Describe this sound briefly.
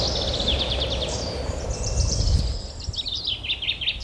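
Wild songbirds singing.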